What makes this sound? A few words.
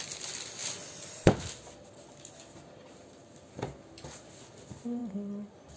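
plastic bag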